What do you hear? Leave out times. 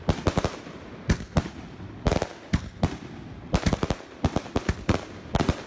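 A 49-shot, 2-inch consumer firework cake firing volleys of five shells.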